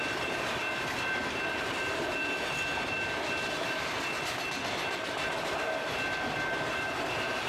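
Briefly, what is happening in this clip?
Autorack freight cars of a long train rolling steadily past, a continuous rumble of wheels on rail, with a steady high-pitched tone held above it.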